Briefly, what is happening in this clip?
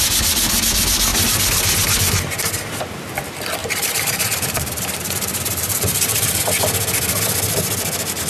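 Hand sanding of body filler on a classic Mini's rear panel with 320-grit paper on a sanding block.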